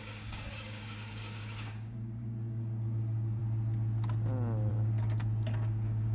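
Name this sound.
car engine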